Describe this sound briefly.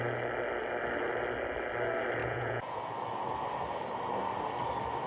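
Portable AM radios' speakers giving out a weak, distant station buried in static and hiss. First a Qodosen DX-286 on its whip antenna, with a steady low hum under the noise.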